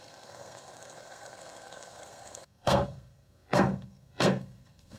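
A faint steady hiss that cuts off suddenly, then three sharp knocks with short ringing decays, a little under a second apart.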